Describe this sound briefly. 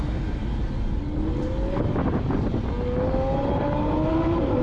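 Porsche 718 Boxster GTS engine accelerating hard under a heavy rumble of road and wind noise.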